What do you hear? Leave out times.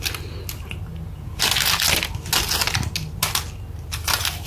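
The crinkly plastic film of a kashakasha cat wand toy rustles in irregular bursts of crackling as a cat bats and bites at it, with short pauses between the bursts.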